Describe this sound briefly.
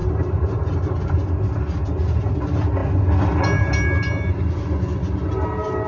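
A small trackless park train running, with a steady low rumble from its motor and wheels on the concrete path.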